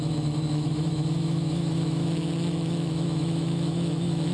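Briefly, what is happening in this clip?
Quadcopter's electric motors and propellers whirring steadily in flight, heard close up from a camera on the airframe.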